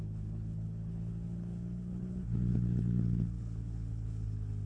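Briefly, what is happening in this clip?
BMW R nineT's boxer-twin engine and exhaust while riding. The note rises and falls gently with the throttle.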